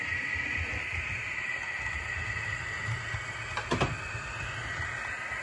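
Model diesel locomotive's small electric motor running with a steady whine and a low rumble as it moves along the track, with a few sharp clicks about three and a half seconds in.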